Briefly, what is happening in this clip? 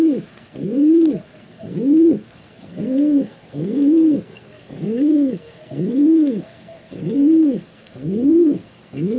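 Pigeon cooing over and over.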